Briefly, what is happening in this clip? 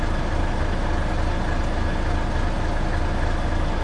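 Lorry's diesel engine idling steadily, heard inside the cab.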